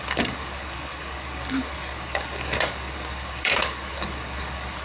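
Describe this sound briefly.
Crab pieces cooking in a bubbling, foaming pan, with a few sharp pops and crackles spread out one at a time.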